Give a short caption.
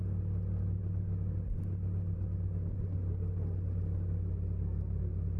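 Motorcycle engine running as the bike is ridden, recorded raw with no wind noise; its pitch steps and glides a few times with throttle and gear changes.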